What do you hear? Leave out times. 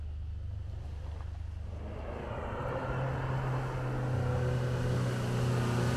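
Off-road 4x4's engine running low and steady.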